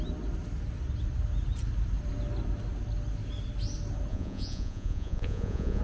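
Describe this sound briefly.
Outdoor ambience: a steady low rumble.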